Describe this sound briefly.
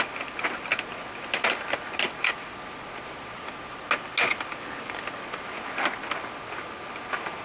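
Small scattered clicks and taps of tiny laptop screws and a screwdriver being handled against a laptop's plastic bottom case, a few sharp ticks spaced irregularly.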